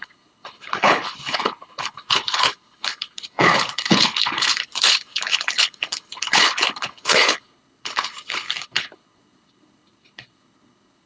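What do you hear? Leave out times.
A football trading-card pack's wrapper is torn open and crinkled, and the cards are handled and slid against each other.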